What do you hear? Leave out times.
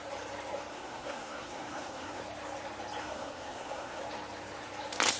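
Glossy clear slime being squeezed and kneaded by hand, giving a dozen or so irregular wet clicks and pops as air pockets in it burst.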